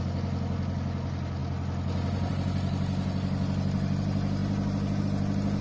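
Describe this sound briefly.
Mitsubishi PS120 marine diesel engine running under raised throttle, driving its Fada gearbox in forward gear: a steady engine drone.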